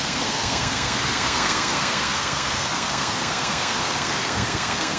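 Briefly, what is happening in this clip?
Steady hiss of rain falling.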